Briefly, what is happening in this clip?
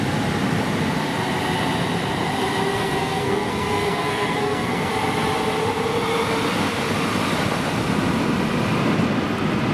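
Southeastern Class 395 Javelin electric train pulling away and gathering speed, its traction motors whining in several tones that rise steadily in pitch, over the rumble of wheels on the track.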